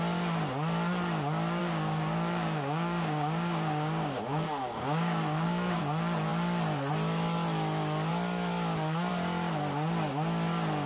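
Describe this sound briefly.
Gas two-stroke chainsaw running at high revs while carving into western red cedar, its pitch dipping briefly again and again as the chain loads up in the cut.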